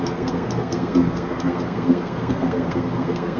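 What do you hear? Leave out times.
Light, quick ticking of a small plastic funnel and mica jar tapping against the neck of a glass nail polish bottle as mica powder is tapped in.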